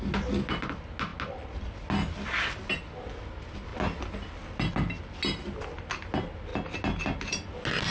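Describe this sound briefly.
Steel parts of a homemade pump drill being handled on a wooden workbench: irregular clicks, knocks and scrapes from a keyed drill chuck, its chuck key and square steel bars.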